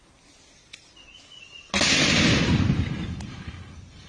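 A single heavy-weapon explosion about two seconds in: a sudden loud boom followed by a rumble that fades over about two seconds, as a smoke plume rises far down the road.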